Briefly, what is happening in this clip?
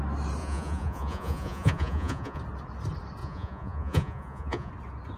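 Hands unplugging a headlight bulb's plastic connector through a wheel-arch access panel: scattered small clicks and knocks of plastic parts being handled, over a faint low rumble.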